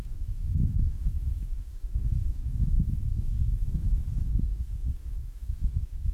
La Paz, Bolivia - Mallasa
por Fernando Hidalgo
Our Lady of Peace, Bolivia, 9 December 2012, 11:16